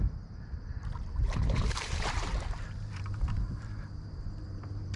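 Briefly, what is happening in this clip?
A hooked bass splashing and thrashing at the surface beside a boat.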